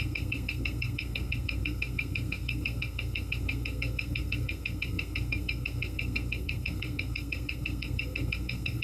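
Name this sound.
watch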